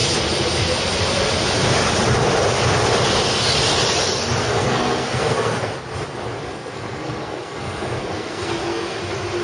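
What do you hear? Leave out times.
JR West 205 series electric commuter train pulling out and running past at close range: traction motors and wheels running, with wheels clattering over the rail joints.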